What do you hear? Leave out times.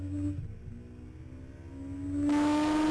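Honda CBR1100XX Super Blackbird's inline-four engine at full throttle.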